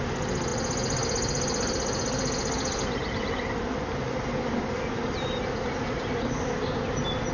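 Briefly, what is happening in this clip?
Honey bees buzzing around an open hive, a steady low hum.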